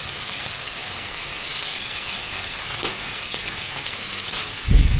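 Jackfruit fritters deep-frying in hot oil: a steady bubbling sizzle. There are two sharp clicks, about three and four and a half seconds in, and a loud low rumbling starts near the end.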